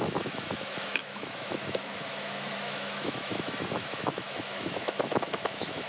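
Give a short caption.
Kitchen handling noises: rustling and light irregular clicks as a gloved hand works salad leaves in a glass bowl and plastic meal-prep containers are handled.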